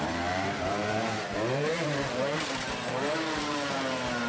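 Trials motorcycle engine revving up and down several times, the pitch climbing and dropping with each twist of the throttle and sliding down in a long fall near the end.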